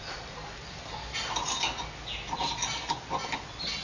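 Small metallic clinks and scrapes of a hand tool working on a car's front wheel hub and brake parts, coming in a few short spells.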